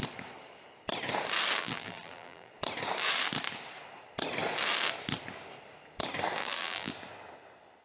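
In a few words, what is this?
firework cake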